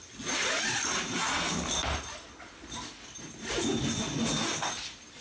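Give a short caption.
Heavy canvas tent fabric rustling and scraping in bursts as it is handled and pulled back.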